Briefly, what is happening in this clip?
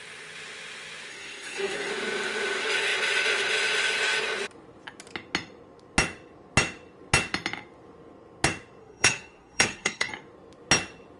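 Belt grinder running as steel is pressed against the edge of its belt to cut grooves into a knife blank. This comes in several stretches of grinding noise over a steady hum.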